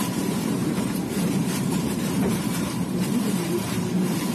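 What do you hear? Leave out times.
Passenger train pulling out of a station, heard from inside the carriage: a steady running noise with a hiss.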